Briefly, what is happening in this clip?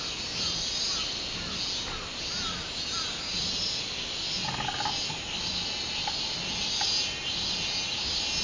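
Robust cicadas (minmin-zemi) singing in chorus from the trees: a dense, high-pitched pulsing drone that carries on without a break.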